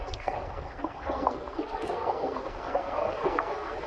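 Water trickling and splashing lightly around a kayak, many small drips and ripples with no single loud event.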